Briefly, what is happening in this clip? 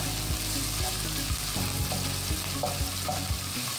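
Ground beef and diced onion sizzling in butter in a wok, stirred with a wooden spatula that knocks against the pan now and then. The beef is being browned until it changes colour.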